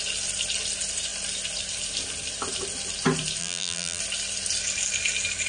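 Onion, tomato and spice masala sizzling steadily in oil in an aluminium pressure cooker on a gas stove, with a single knock about three and a half seconds in. The sound cuts out for a moment near the end.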